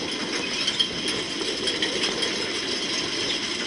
Luttons, UK - Fencing with contact mics ...
Galvanised wire stock fencing in a gale ... two contact mics pushed into the wire elements ... the resulting rattling was wonderful when listening with headphones ...